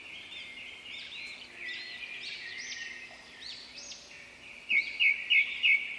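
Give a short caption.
Small songbirds chirping.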